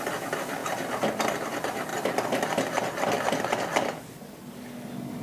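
Diced apples sizzling and crackling in a frying pan of bubbling butter, sugar and apple wine. The sizzle cuts off suddenly about four seconds in, leaving a quieter low steady hum.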